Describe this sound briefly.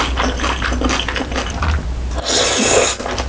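Close-miked eating sounds: ramen and glass noodles in a thick, creamy spicy sauce slurped up in about seven loud pulls, with wet chewing and smacking between them and occasional clicks of chopsticks against the bowl.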